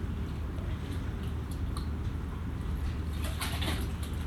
Schiemond, Rotterdam, Nederland - Tussen wal en schip
Water between the quay and a cargo ship.